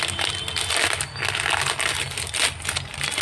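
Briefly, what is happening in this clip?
Crinkling and rustling in irregular bursts, as something is handled, over a steady low hum.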